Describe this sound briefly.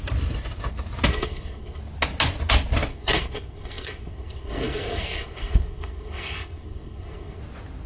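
Plastic retaining clips of an HP 250 G7 laptop's bottom case snapping loose as the case is pried open by hand: a series of sharp clicks. A short rubbing sound follows as the laptop is handled.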